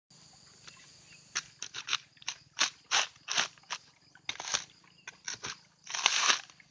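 Coconut husks being pried and torn off on a husking spike: a run of crunching, ripping rasps of fibre, mostly short, with a longer, louder tear about two-thirds of the way through.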